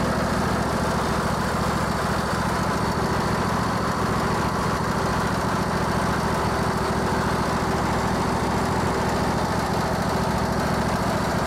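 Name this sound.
lawn tractor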